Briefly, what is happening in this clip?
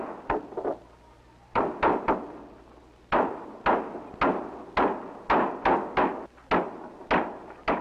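Hammer driving nails into wood.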